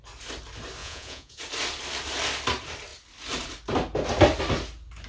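Paper, cardboard and thin string being handled: rustling and rubbing in two spells, the second a little louder.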